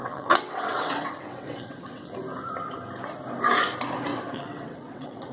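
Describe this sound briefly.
A utensil tapping and scraping marinated meat out of a bowl into an aluminium pressure cooker, a run of light clinks.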